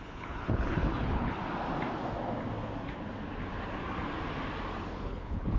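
Street traffic: a vehicle passing with a swell of tyre and road noise that builds about half a second in and slowly eases, with wind buffeting the microphone near the end.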